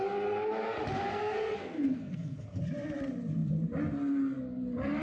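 Autocross race car's engine revving hard: its pitch holds high, falls steeply about halfway through, then climbs again, with two sudden drops and recoveries near the end as it changes gear.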